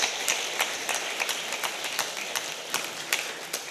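Audience applauding: many overlapping hand claps that thin out and fade away near the end.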